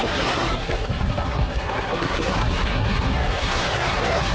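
Sea water rushing and splashing along a sailing canoe's hull and outrigger float as it sails through the waves, with wind buffeting the microphone.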